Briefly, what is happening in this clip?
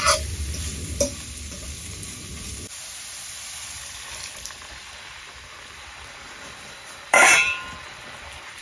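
Garlic and scallions frying in oil in a frying pan, a faint sizzle under stirring.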